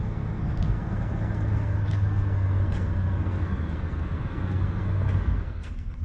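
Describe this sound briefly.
A motor vehicle's engine on the street.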